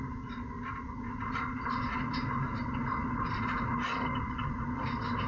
Klondike Park Overlook, Augusta, Missouri, USA - Klondike Park Overlook Plane
Sounds of voices and a plane overhead from contact mics attached to wire running between the rails of a wood fence on top of a bluff overlooking the Missouri River and Labadie Energy Center in Klondike Park. Klondike Park is at the site of the former Klondike Sandstone Quarry, which was founded in 1898 and closed in 1983. Sandstone was crushed on site and then shipped by railroad to be used in the manufacture of glass. The Lewis and Clark Expedition passed by here in 1804. Labadie Energy Center is a coal-fired power plant that emits 15,508,284 metric tons of carbon dioxide a year and a constant drone that can be heard in the park 1.3 miles away from the plant.